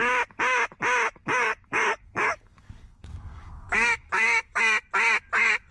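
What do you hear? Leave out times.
Mallard duck call blown in hen quacks.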